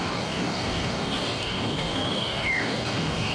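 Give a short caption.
Birds calling outdoors: many short, sweeping chirps and brief trilled notes scattered throughout, over a steady high insect drone.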